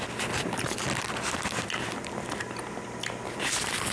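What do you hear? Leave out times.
Close rustling and crinkling of a paperback book being handled right at the microphone, with scattered small clicks.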